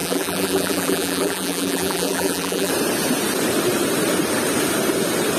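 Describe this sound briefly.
Shallow river rushing over rocks and rapids: a steady, loud rush of water.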